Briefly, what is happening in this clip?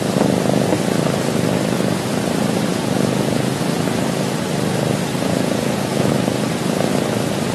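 Soft, steady purring of a mother cat nursing newborn kittens.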